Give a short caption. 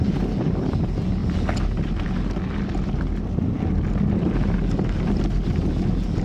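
Mountain bike rolling fast down a dirt trail: a steady low rumble of knobby tyres on dirt mixed with wind buffeting the action camera's microphone, with a few faint clicks and rattles from the bike.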